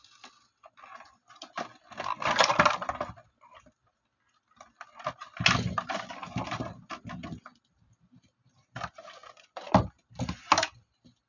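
Clear plastic blister packaging crinkling and crackling in two bursts as it is pulled apart by hand, followed by a few sharp clicks and taps near the end as the plastic pieces are handled.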